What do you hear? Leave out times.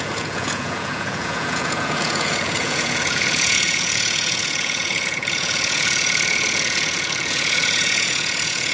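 Wood lathe spinning a wooden bowl while a hand-held steel scraper cuts its inside face.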